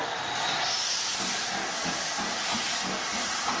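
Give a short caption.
Steam locomotive moving off along the platform.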